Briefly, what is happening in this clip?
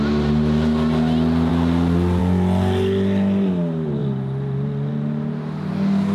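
Several Ferrari mid-engined V8 sports cars, among them a 360 and F430s, accelerating hard one after another. Each engine note climbs steeply and drops back at every upshift before climbing again.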